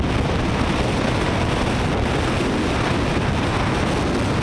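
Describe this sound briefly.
Steady rush of wind buffeting the action camera's microphone while riding at speed, mixed with engine and road noise from the moving vehicle.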